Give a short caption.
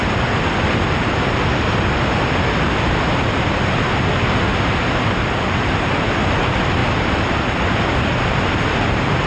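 Steady, even rush of airflow over a camera mounted outside a Cessna 182 in flight, with no distinct engine tone standing out.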